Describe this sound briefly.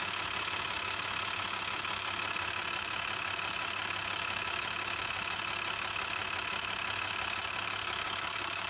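Navistar MaxxForce DT inline-six diesel engine running steadily at low idle, loud and heard close up through the open engine cover.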